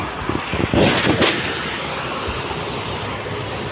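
Steady outdoor rushing background noise, with a few short knocks and rustles about a second in as the phone is moved.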